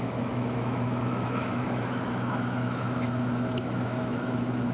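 Running noise inside the carriage of an MTR Tung Chung Line Adtranz-CAF train moving at speed: an even rumble of wheels on rail with a steady low hum.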